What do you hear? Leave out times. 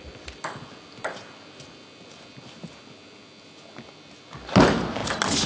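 Table tennis ball clicking a couple of times before a serve.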